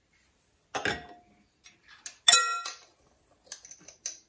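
Metal measuring spoon and glass mixing bowl clinking while salt is measured into flour. There is a knock about a second in, a louder ringing clink about two and a half seconds in, and a few lighter clicks near the end.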